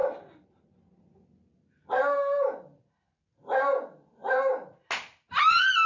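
Beagle howling and baying in a string of drawn-out calls, the last one higher. About five seconds in, a single sharp slap of a shoe striking the wall.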